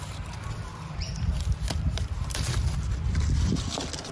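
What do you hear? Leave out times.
Quince leaves being picked by hand from the tree.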